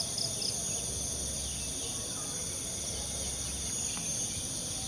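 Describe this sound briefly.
Steady high-pitched chorus of insects.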